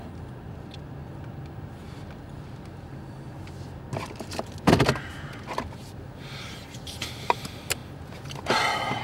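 Inside a car: a steady low hum, then knocks and clicks in the second half, the loudest about four and a half seconds in, and a short rush of noise that cuts off near the end.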